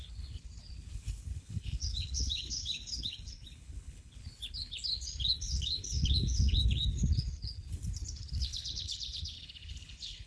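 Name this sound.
bird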